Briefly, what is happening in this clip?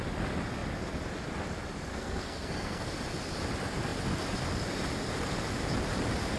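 Wind rushing over the microphone of a moving scooter: a steady, loud low rumble of wind and road noise.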